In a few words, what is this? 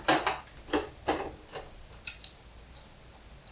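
cable handling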